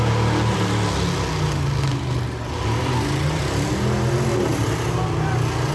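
Engines of demolition-derby trucks, vans and SUVs running hard and revving, the pitch repeatedly rising and falling as the drivers throttle up to ram each other.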